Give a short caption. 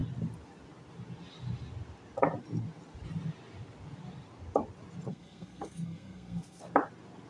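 Dry white chalk-clay discs handled by hand: scattered hard clicks and knocks as they are set down and tapped against one another and a clay dish.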